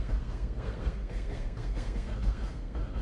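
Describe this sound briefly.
Freight train container wagons rolling across a steel girder bridge, a heavy rumble with the wheels clacking over the rail joints.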